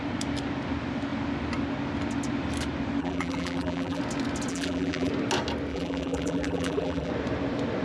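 Scattered light metallic clicks and clinks of brake-line hardware and hand tools being handled, one sharper clink a little past halfway, over a steady background hum.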